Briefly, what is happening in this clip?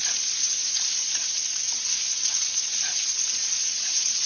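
Sliced bitter melon tipped into a hot frying pan with SPAM and shallots and stir-fried with chopsticks.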